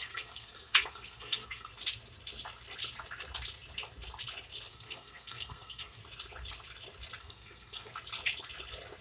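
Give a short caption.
Rain falling, heard faintly.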